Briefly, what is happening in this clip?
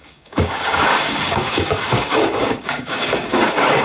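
A gift box being opened and its packaging handled: rubbing and scraping.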